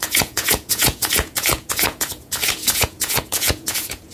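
A deck of oracle cards being shuffled by hand: a steady run of short card strokes, about four a second.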